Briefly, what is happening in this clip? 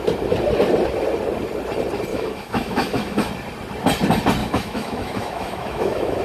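Express train's coach wheels running on the track, heard from an open coach door: a steady rumble with irregular clattering knocks as the wheels pass over rail joints and points, the loudest knocks coming a few times.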